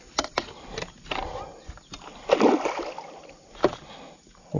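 A hooked giant snakehead thrashing and splashing at the surface beside a kayak as it is brought to the landing net, with scattered sharp knocks. The loudest splash comes about halfway through.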